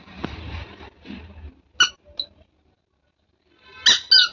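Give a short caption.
A toddler's squeaky shoes chirping with each step.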